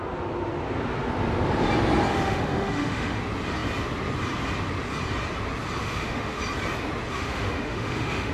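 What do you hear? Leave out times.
Passenger train passing at speed.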